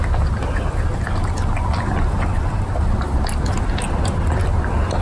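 A cat licking and lapping a creamy lickable snack: a run of quick, faint, irregular wet clicks.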